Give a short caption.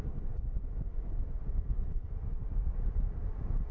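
Boeing 737-8 MAX's CFM LEAP-1B jet engines running steadily, a low, noisy rumble with no rise in pitch.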